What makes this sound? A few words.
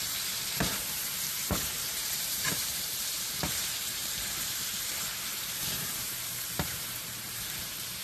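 frying food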